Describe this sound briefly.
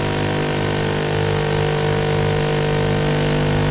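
Steady electrical hum and buzz with hiss on a broadcast audio feed, with no speech or other events.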